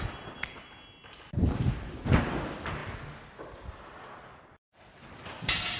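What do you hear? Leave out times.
Bodies grappling and being thrown down onto a wooden floor: scuffling of bare feet and clothing with several heavy thuds.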